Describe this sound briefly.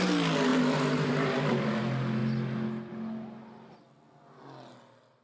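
Race car going past at speed.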